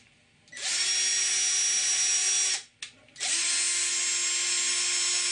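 Cordless drill driving an M4 tap into pre-drilled tap holes in a panel, run at slow speed: two steady runs of about two seconds each at an even pitch, with a short click in the pause between them.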